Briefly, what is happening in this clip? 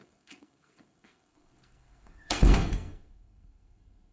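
A few faint clicks.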